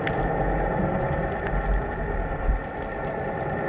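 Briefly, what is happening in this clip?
Underwater ambience heard by a submerged camera: a steady, multi-pitched hum of a boat's engine carried through the water.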